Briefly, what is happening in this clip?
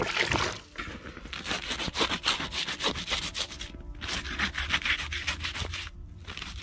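Water poured from a large plastic jug into a plastic bucket.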